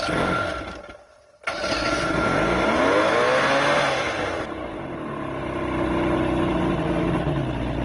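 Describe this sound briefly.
Mercury 1500 inline-six two-stroke outboard being cranked over for a test start after a new distributor and trigger were fitted, in a few separate tries with sharp cuts between them. One try has a steady whine that rises as it spins up; another rises and falls in pitch.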